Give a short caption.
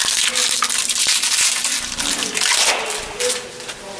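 Crinkling and rustling of a trading-card pack wrapper as it is handled and torn open, with the cards shuffled by hand.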